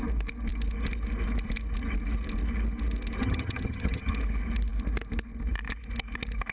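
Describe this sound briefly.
Steady, loud rumble of air buffeting a handlebar-mounted GoPro's microphone, mixed with tyre and frame rattle, as a mountain bike rolls along a dirt singletrack.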